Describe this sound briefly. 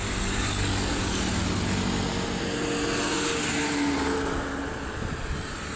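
Trucks driving past close by on a highway.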